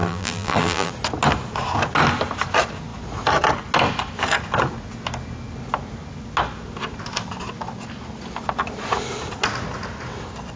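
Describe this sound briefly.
Small metal mounting brackets and nuts clicking and rattling as they are handled and threaded on finger-tight against a plastic truck grille shell.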